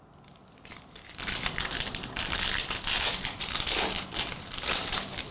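Foil wrapper of a 2023-24 Donruss Soccer hobby pack being torn open and crinkled by hand, starting about half a second in and stopping abruptly just before the end.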